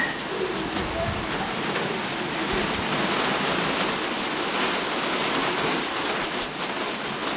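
Steady rain falling on the roof overhead, an even hiss of drops with no breaks.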